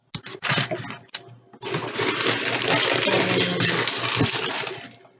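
Packaging being rummaged through and handled: a few light clicks and taps, then about three seconds of continuous crinkly rustling.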